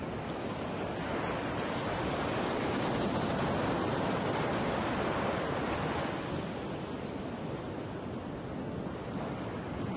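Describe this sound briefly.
A rushing noise like breaking surf.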